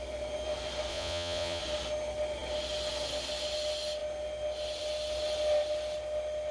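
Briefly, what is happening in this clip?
CNC drilling machine's spindle milling a circular cut in steel plate with an end mill: a steady whine over a hissing cutting noise that swells and fades as the cutter works around the ring.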